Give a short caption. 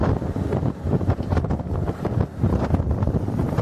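Cat skid steer loader's diesel engine running as it manoeuvres with a sectional snow pusher, with heavy wind buffeting on the microphone.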